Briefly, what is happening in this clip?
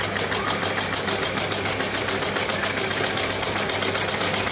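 Black Usha sewing machine stitching a seam through layered cloth.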